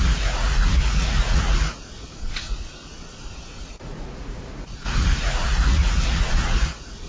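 Two loud bursts of hiss and static from an amplified audio recording, each about two seconds long and each followed by a short click. This is the recorder noise in which the investigators claim to hear a voice saying "Yeah, motherfucker" (an EVP).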